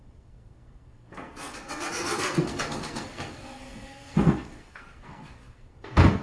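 Workshop floor noise: scraping and rubbing, a single thump about four seconds in, then a quick, dense run of knocks near the end.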